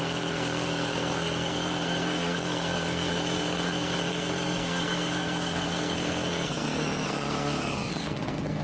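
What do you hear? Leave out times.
Small petrol engine of a CY80 walk-behind power tiller running at working speed while its rotary tines dig through red clay soil.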